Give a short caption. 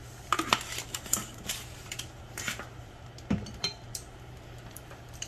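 Wooden chopsticks scraping and tapping against a nonstick frying pan as eggs are broken up and scrambled.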